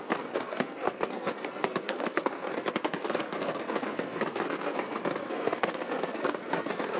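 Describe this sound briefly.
Fireworks going off at close range in a continuous, dense barrage of crackling and popping, with sharp cracks packed closely together and no pause.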